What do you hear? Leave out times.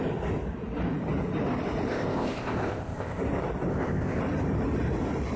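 New York City subway train of R68A cars entering the station and running past along the platform, steel wheels clacking over the rail joints.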